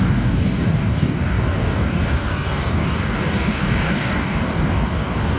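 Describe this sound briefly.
Rumbling roar of a Gulfstream III's hush-kitted Rolls-Royce Spey turbofan engines, heard from a distance and slowly fading as the jet climbs away after takeoff.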